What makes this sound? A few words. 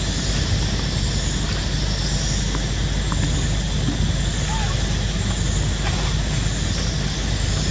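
insects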